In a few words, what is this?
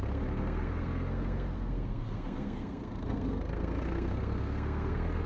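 tractor engine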